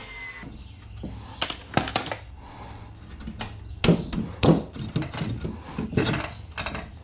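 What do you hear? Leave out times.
DeWalt 20V cordless framing nailer.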